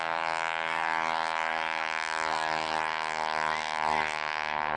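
Boeing-Stearman PT-17 biplane's radial engine running steadily in flight, a continuous drone.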